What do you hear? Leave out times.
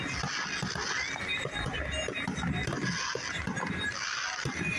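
Fireworks display going off in rapid succession.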